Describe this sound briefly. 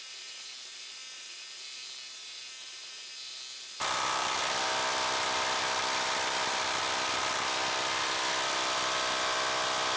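Ryobi HP brushless impact driver hammering steadily under heavy load as it drives a 5/8-inch by 8-inch lag screw into end-grain wood, until it can drive it no further.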